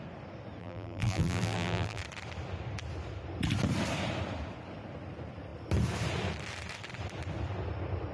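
A 25-shot 2.5-inch firework cake firing its last shells: three loud bangs about two and a half seconds apart, each trailing off in a hissing crackle. The bangs stop about two-thirds of the way in, leaving only a steady background hiss.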